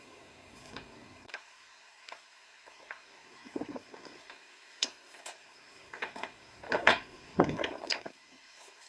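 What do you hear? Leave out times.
Scattered knocks and clicks of wood pieces being handled and set down, with no power tool running.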